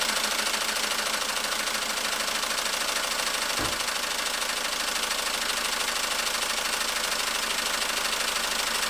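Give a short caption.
SsangYong Rexton Sports 2.2-litre diesel engine idling just after start-up, with a steady, rhythmic ticking rattle ('ttaga-ttaga') from a worn crankshaft damper pulley on the accessory belt drive.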